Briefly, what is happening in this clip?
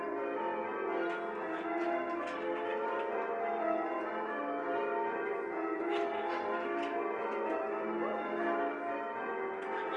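Church bells rung in changes, full-circle change ringing: a continuous run of bell strikes with no break.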